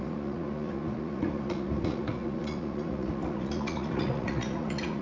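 Paintbrushes being rinsed in a plastic tub of water: scattered light clicks and taps of the brushes against the tub, with faint swishing of water, over a steady low hum.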